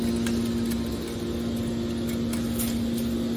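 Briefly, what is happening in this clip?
Hydraulic scrap metal baler running with a steady hum while its ram pushes a compacted bale of metal scrap out of the discharge door.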